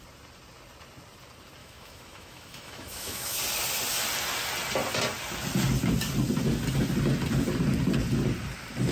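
Fried rice stir-frying in a large wok over a high gas flame. A loud burst of sizzling and hissing steam starts about three seconds in. After that, a metal ladle scrapes and knocks through the rice against the wok again and again.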